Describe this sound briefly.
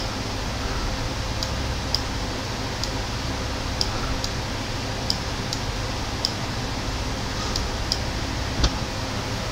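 Computer mouse clicking.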